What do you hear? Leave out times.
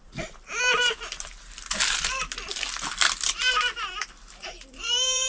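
A series of about five short, high-pitched wailing cries, each rising and falling in pitch.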